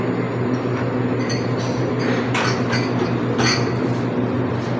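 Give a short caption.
Café counter background: a steady low hum with scattered light clinks and taps of cups, dishes and utensils, a dozen or so spread across the stretch.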